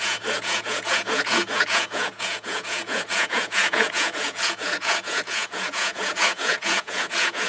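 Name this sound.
hand saw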